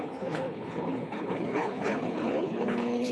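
Racing stand-up jet ski engines revving, their pitch rising and falling and holding at times as the skis race and turn through the buoy course. More than one engine is heard at once.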